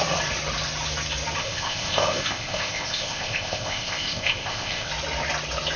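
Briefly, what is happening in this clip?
Chicken curry simmering and bubbling in a clay handi, with a spatula scraping through it as it is stirred, over a steady low hum.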